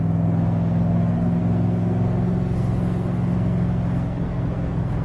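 Roush 427 stroker V8 of a Backdraft Shelby Cobra running steadily through its side pipes as the car cruises on the road. The upper part of the note eases slightly about three and a half seconds in.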